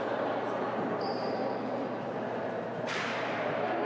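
Voices chattering and echoing in a large gymnasium, with a short high squeak about a second in and one sharp slap with a ringing echo about three seconds in.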